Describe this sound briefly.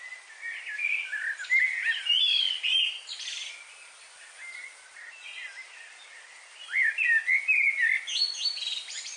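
Small birds chirping in short bouts, several times, over a steady background hiss.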